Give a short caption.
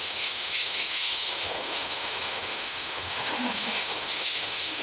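Water spraying steadily from a handheld shower head and splashing over a person and onto the floor, with small irregular splashes throughout.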